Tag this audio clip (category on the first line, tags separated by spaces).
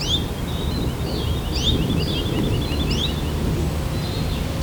Soundscapes > Nature
greattit calm leaves field-recording ambience forest Quercus wind nature birds Pinaceae atmosphere background ambient Oak